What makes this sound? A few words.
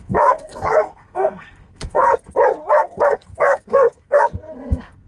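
dog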